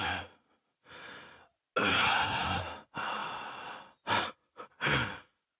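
A badly wounded man's laboured breathing: a series of heavy, voiced sighs and gasps, the longest and loudest about one and a half seconds in, then short, quick gasps near the end.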